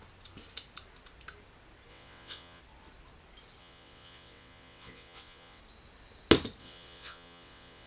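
Small scattered clicks while someone drinks from a glass Ramune soda bottle, then one sharp knock near the end as the bottle is lowered and set down.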